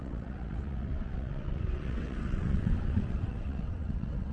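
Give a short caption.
A car driving past on a city street.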